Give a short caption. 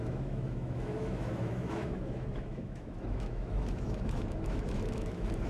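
Passenger train running over a level crossing, heard from inside a waiting car over the car's steady engine hum.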